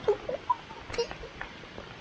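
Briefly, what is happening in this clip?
A released bass splashing in shallow water as it kicks free and swims off.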